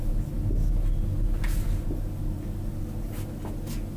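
Felt-tip marker writing on a whiteboard: a few short stroke sounds, one about one and a half seconds in and two close together near the end, as words are written and a long line is drawn across the board.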